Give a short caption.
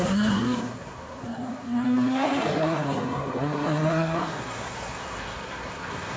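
Ferrari 458 Spider's V8 engine accelerating hard, its note climbing in pitch and dropping back at gear changes.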